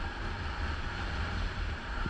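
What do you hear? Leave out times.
Steady wind rush on a moving camera's microphone, with the continuous scrape and hiss of a snowboard sliding down a snow slope.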